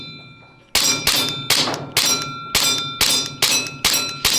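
VFC SIG M18 gas blowback airsoft pistol firing a rapid string of about nine shots, roughly two a second, after a pause of about a second. Each shot is followed by a ringing metallic clang.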